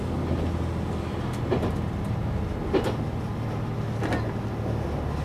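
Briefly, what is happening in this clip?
KiHa 187 diesel railcar under way, heard from the cab.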